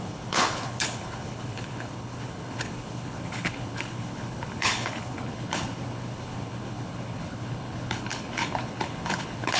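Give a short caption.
Clear plastic Blu-ray keep case being opened and handled: sharp plastic snaps and clicks as the case is opened and the hinged disc tray is flipped.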